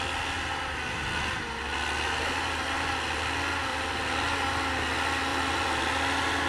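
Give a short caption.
John Deere tractor's diesel engine running steadily under load as it pulls a disc plough through the soil. It grows steadily louder as the tractor comes closer.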